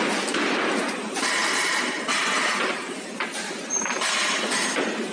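Irregular clicks and clinks of small parts being handled and fitted at a coil-winding machine, with short hissing bursts over steady workshop background noise.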